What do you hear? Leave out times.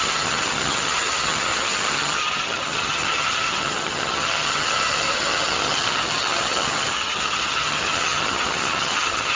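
Electric angle grinder running steadily with a high motor whine, its disc grinding the steel of a kukri blade.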